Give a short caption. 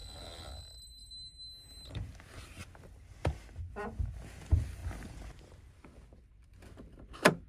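Cordless drill-driver driving the access-panel screws back into a heat pump's casing.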